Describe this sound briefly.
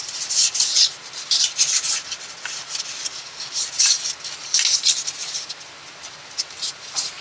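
Sheet of colored copy paper rustling and crackling in the hands as it is folded and creased, in many short, irregular bursts.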